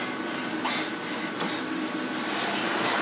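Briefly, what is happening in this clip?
Scattered thumps and rustling as a child handles a heavy fabric workout bag on a carpeted floor, with a few louder knocks, over a faint steady hum.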